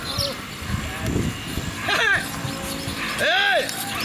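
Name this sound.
human shout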